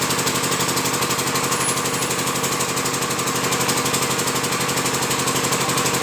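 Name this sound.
engine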